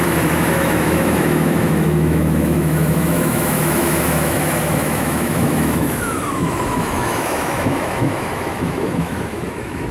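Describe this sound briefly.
Class 166 diesel multiple unit pulling away.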